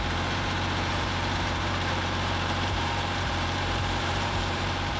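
Engine of a small Vermeer tracked machine running steadily while its backhoe attachment digs a hole.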